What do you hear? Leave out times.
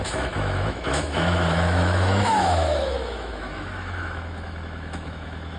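Off-road 4x4 engine running low and steady with repeated revs as it pushes through the stage.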